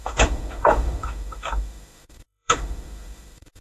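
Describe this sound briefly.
Plastic parts inside an opened CD changer's mechanism being handled and worked by hand: scattered clicks and light rattles.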